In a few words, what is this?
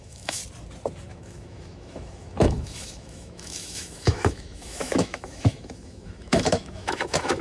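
truck, cookware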